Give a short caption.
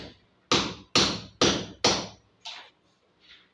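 Hand hammer striking a chisel into a plastered masonry wall.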